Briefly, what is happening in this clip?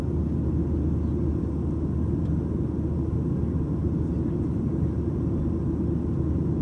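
Steady, deep cabin noise of a Boeing 737-900ER in the climb, heard from a window seat over the right wing: its two CFM56-7B27E turbofan engines running and the rush of air over the fuselage, unchanging throughout.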